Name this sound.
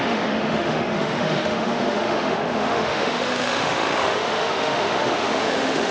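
mini bike engine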